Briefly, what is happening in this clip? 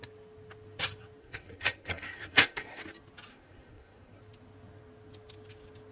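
Irregular clicks and taps of metal on metal as a soldering iron and a solder-coated bangle are handled and knocked against a metal tray, a few of them sharp and loud.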